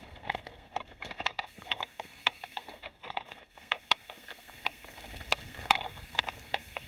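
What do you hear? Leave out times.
Mountain bike riding over a rocky trail.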